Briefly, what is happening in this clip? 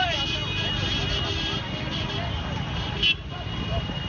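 Vehicle horns blaring in long steady blasts over a low rumble of street traffic.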